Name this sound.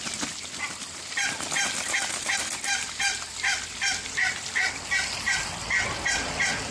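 goose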